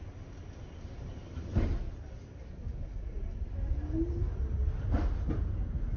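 New York City subway Q train heard from inside the car, its low rumble on the rails growing louder as it picks up speed. There is a sharp knock about one and a half seconds in and two quick clacks a little past halfway.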